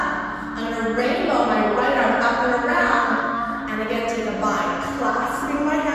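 Only speech: a woman talking steadily.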